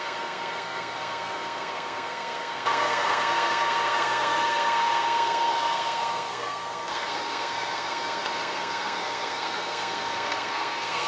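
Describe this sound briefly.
Brown & Sharpe surface grinder running.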